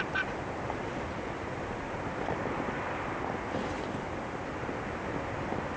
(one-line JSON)
{"title": "Yendegaia Nacional Park, Magallanes y de la Antártica Chilena, Chile - storm log - glacier lake", "date": "2021-02-25 17:14:00", "description": "Rockwell Kent Trail glacier lake and guanaco calls, wind SW 15 km/h, ZOOM F1, XYH-6 cap\nAlmost 100 years ago the artist and explorer Rockwell Kent crossed the Baldivia Chain between Seno Almirantazgo and the Beagle Channel via the Lapataia Valley. His documentation* of the landscape and climate is one of the first descriptions of this passage and serves as an important historic reference.\nThe intention of this research trip under the scientific direction of Alfredo Prieto was to highlight the significance of indigenous traces present in Tierra del Fuego, inter-ethnic traces which are bio-cultural routes of the past (stemming from the exchange of goods and genes). In particular, we explored potential indigenous cultural marks that Rockwell Kent described, traces that would connect the ancestors of the Yagán community with the Kawesqar and Selk’nam in the Almirantazgo Seno area.\n*Rockwell Kent, Voyaging, Southward from the Strait of Magellan, G.P.", "latitude": "-54.62", "longitude": "-69.00", "altitude": "575", "timezone": "America/Punta_Arenas"}